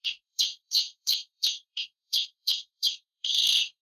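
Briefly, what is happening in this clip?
Long-tailed shrike calling.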